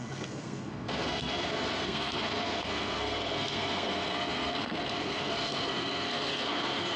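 Petrol pump nozzle dispensing fuel into a motorcycle's tank: a steady rush of flowing fuel that starts about a second in, with scattered sharp clicks.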